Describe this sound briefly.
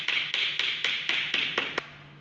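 Corded electric drill boring into a UPVC window frame, run in bursts that stop and restart several times.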